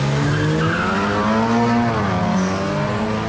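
Car engine accelerating hard from a drag-strip launch, its pitch climbing, dropping at a gear change about two seconds in, then climbing again, with tyre squeal as the car launches.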